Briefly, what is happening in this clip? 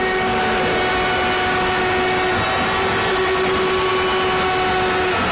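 Many spectators' handheld horns sounding long held notes together over a loud sports-hall crowd.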